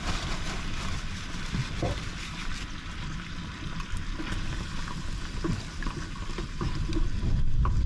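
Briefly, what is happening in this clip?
Prawn and coconut-milk curry sizzling and bubbling in a pan as it is stirred, with a few clicks of the spoon against the pan.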